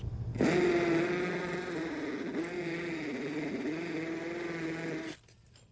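Electric drill running a concrete core hole saw that grinds through a stucco-faced block wall. The motor's pitch wavers and dips as it loads up in the cut, and it stops about five seconds in.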